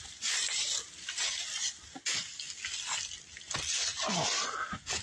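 Footsteps crunching through dry fallen leaves and twigs, about one step a second, while walking up a wooded slope.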